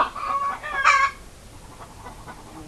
Symondsbury, UK - Chicken and Crow Chorus
Chicken and Crow Chorus, Quarr Lane, Symondsbury
Walking up one of West Dorset's iconic sunken lanes, we were suddenly assailed by a curious chorus of birds
Bridport, UK, 18 July 2016